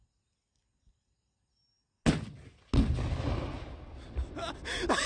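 A sharp rifle crack, then about a second later the heavy boom of the Tannerite charge going off in the car, rolling and fading over a couple of seconds. Excited shouts follow near the end.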